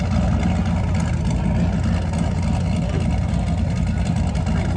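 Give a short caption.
A car engine idling close by, a steady low rumble.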